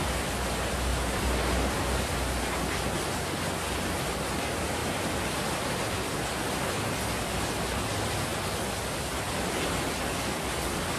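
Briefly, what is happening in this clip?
Heavy rain falling steadily, with water pouring off the roof edge and splashing onto the wet courtyard floor.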